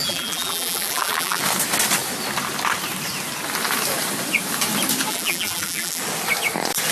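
Chicks in a heat-lamp brooder giving short, high peeps here and there, with a few sharp clicks, the loudest near the end.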